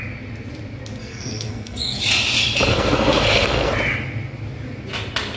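Black-capped lory calling: a brief higher call right at the start, then a loud, harsh screech about one and a half seconds in that lasts roughly two seconds.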